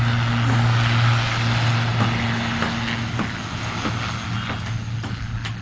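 Twin-engine turboprop airliner on its takeoff run, its engines and propellers giving a steady low drone that fades away over the last few seconds. Scattered sharp clicks sound throughout.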